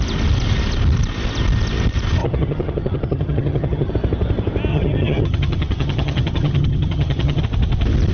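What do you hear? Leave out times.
A Mil Mi-8-type transport helicopter running on the ground with its rotors turning, the blades beating in a rapid, even chop.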